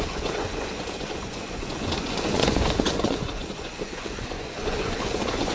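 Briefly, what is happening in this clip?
Wind buffeting a helmet or chest-mounted GoPro Hero 9's microphone as a mountain bike descends fast, with the tyres rolling over a rough dirt trail and a steady run of small knocks and rattles from the bike.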